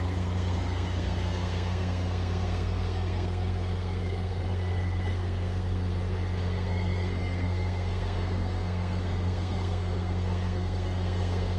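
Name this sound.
diesel locomotive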